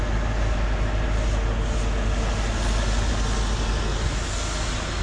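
A steady low rumble with a hiss above it, unchanging throughout.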